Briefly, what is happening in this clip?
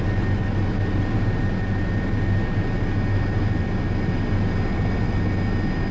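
Aircraft engine noise heard from inside the cabin: a steady loud drone with a low hum and a few constant high-pitched whines.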